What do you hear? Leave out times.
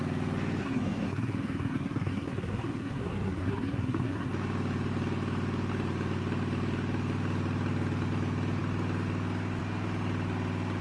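2007 Honda VTX1300C's carbureted V-twin idling steadily through aftermarket exhaust pipes on choke.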